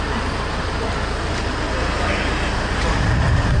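Night street traffic: a car's engine running close by over a steady low rumble, growing a little louder near the end.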